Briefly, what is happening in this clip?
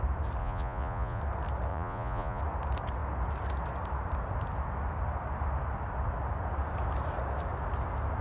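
Footsteps pushing through dry undergrowth and leaf litter, with many small twig snaps and crackles, over a steady low rumble.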